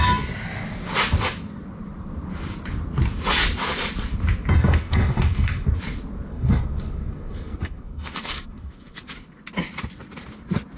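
A heavy thump with a short metallic ring as a large off-road mud tire is dropped onto a beadlock wheel on a tire stand. It is followed by scattered knocks and rubbing of rubber as the tire is pushed and worked down over the rim.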